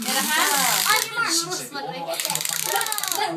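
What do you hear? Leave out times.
Several people talking and laughing over one another.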